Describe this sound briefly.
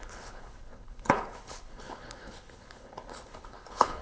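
CushCore foam tire insert being stretched by hand onto a mountain bike rim: foam rubbing and creaking against the rim, with a few brief louder creaks.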